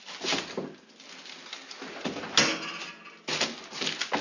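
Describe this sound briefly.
Irregular metal clunks, knocks and scrapes of snowplow mounting hardware being handled.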